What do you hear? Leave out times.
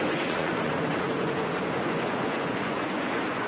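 Loud, steady rushing rumble of a moving train heard from inside a wooden freight car.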